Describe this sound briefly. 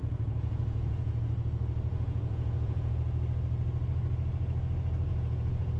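Inside a semi-truck cab at highway speed.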